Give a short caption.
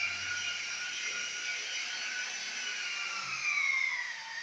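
A steady high-pitched machine whine, like an electric motor running.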